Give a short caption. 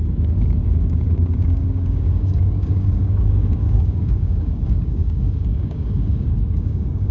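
Car driving on a wet road, heard from inside the cabin: a steady low rumble of engine and tyres, with faint gliding engine tones as the speed changes and a few sharp ticks.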